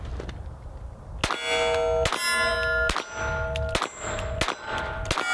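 Glock 44 .22 LR pistol firing seven shots in steady succession at steel plate targets, starting about one and a half seconds in. Each hit leaves the plate ringing with a long bell-like tone.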